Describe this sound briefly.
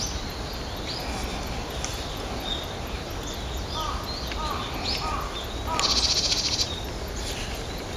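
A mixed flock of small birds calling from dense bushes: many short, thin, high calls scattered throughout.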